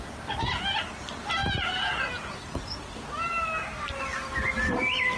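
Cat meowing: short meows early on, then a long drawn-out meow through the second half, with a few sharp clicks in between.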